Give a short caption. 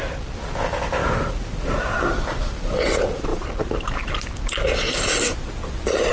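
A person eating malatang close to a clip-on microphone: several noisy slurps of wide glass noodles and spicy broth sipped from a spoon, with chewing and small mouth and utensil clicks in between.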